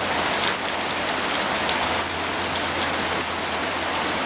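Heavy rain shower falling steadily: a dense, even hiss of big drops hitting a lawn and wet paving.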